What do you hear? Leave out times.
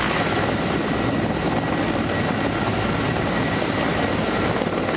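Heavy-lift crane helicopter hovering, its rotor noise steady throughout, with a steady high whine over it, heard through the car's windshield.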